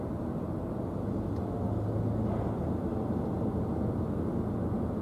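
Steady low rumble of a Red Funnel car ferry under way across open water, an even drone with no sudden sounds.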